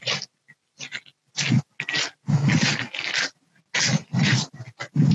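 Rustling and crunching from a phone being carried by someone walking along a garden path. It comes in irregular short bursts with abrupt gaps of dead silence, chopped up by the video call's noise gating.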